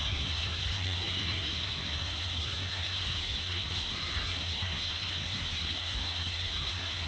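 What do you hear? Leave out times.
Steady rush of wind and road noise on a hood-mounted camera as a car drives a race track at speed, with a low rumble from the car underneath.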